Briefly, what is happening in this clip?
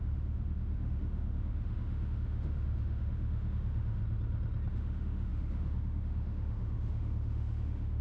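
Tour boat's engine running steadily while under way, a low, even drone.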